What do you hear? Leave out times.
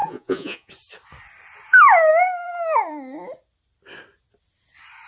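Schnauzer howling.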